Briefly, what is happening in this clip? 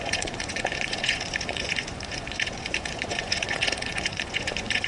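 Underwater sound heard through a GoPro's waterproof housing: a steady, dense crackle of tiny clicks and a muffled wash of seawater.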